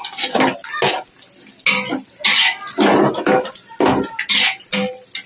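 Ladle stirring and scraping thick masala paste with fresh coriander and mint in a cooking pot: uneven scrapes and knocks against the pot about once or twice a second.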